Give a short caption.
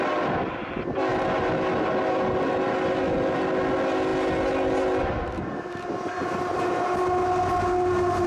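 CSX diesel freight locomotive's air horn sounding two long blasts as the train nears the grade crossing.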